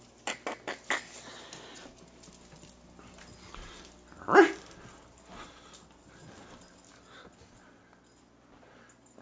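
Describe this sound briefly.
Italian greyhound playing.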